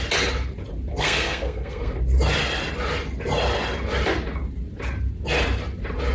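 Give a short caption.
A person breathing hard in repeated forceful exhales while doing resistance-band pull-downs, with a few sharp knocks of the bar and band attachments.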